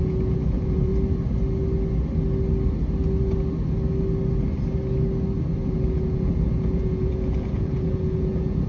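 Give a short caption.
Jet airliner cabin noise during a taxi, heard from a seat over the wing: the engines at taxi power give a steady low rumble, with a constant hum on top.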